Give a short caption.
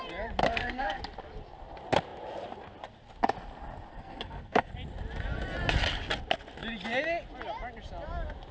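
Skateboard wheels rolling over concrete in several passes, with sharp clacks of boards hitting the ground scattered through.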